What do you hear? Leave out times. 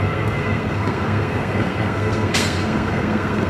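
Steady low hum and rumble of an underground MRT station passageway.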